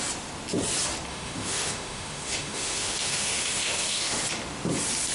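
Marker pen scratching across a paper sketchboard in a series of short faint strokes as letters are written, with two soft thuds, about half a second in and near the end.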